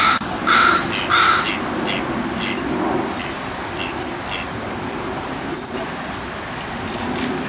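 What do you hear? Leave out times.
Female mallard quacking in short series of rapid, harsh calls, several times over, above a low steady hum.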